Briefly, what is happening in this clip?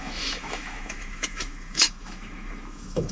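Water lapping against a small fishing boat's hull.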